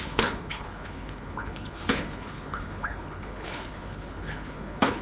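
A wooden pressing board being set and shifted onto a fresh cheese in its wooden hoop: three sharp wooden knocks, the loudest near the end, with a few faint drips of draining whey between them.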